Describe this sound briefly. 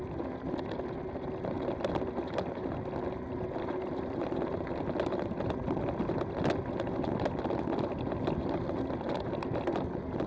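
E-bike riding over a loose gravel and stone track: the tyres crunch over the stones, and the bike rattles with frequent sharp knocks from the rough surface. A steady hum runs underneath.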